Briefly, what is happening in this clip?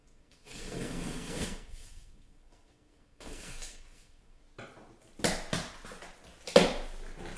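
Cardboard shipping case being cut open and its flaps pulled back by hand.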